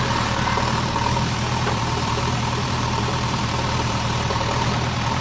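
JCB backhoe loader's diesel engine running steadily as the backhoe arm digs soil.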